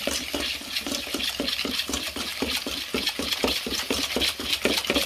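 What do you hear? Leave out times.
Wire balloon whisk beating egg yolks into melted butter and sugar in a stainless steel mixing bowl, the wires scraping and tapping the metal.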